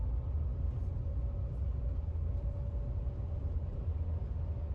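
A bus cruising at speed, heard from inside the cabin: a steady, heavy low rumble of engine and road noise, with a faint steady whine.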